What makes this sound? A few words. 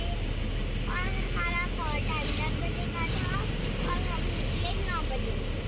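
auto-rickshaw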